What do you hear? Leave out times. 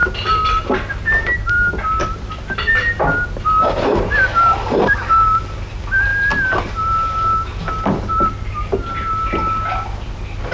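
A man whistling a slow, wandering tune of single held notes, some slid into, with scattered clicks and knocks among them.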